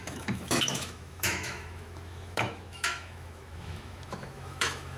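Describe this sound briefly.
Hammer blows on a steel brake-line splitter bracket and its half-inch bolt clamped in a bench vise, knocking the bolt off the part.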